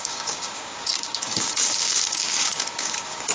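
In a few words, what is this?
plastic wrap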